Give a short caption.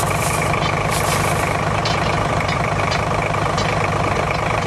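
A machine running steadily with an engine-like drone.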